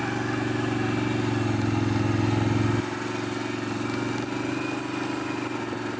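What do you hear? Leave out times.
ATV engine running as the machine drives over rough desert dirt and rock.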